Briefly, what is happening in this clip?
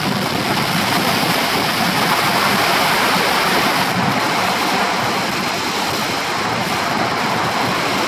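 Wind rushing over the microphone on a moving Honda Pan-European ST1100 motorcycle: a steady, loud hiss with no clear pitch.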